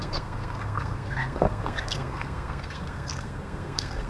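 Close-up eating sounds: wet chewing and lip-smacking clicks as a mouthful of mashed food eaten by hand is chewed, with fingers scraping food together on a steel plate. A steady low hum runs underneath.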